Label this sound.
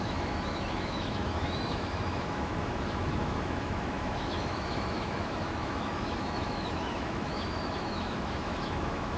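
jet airliner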